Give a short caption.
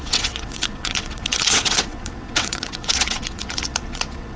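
Clear plastic bag and origami foil paper crinkling and rustling as the sheets are slid out and handled. The rustles are short and scattered.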